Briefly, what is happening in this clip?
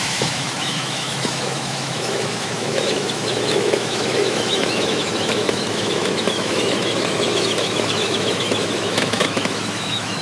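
Outdoor park ambience: a steady background hiss with birds chirping and a few soft knocks.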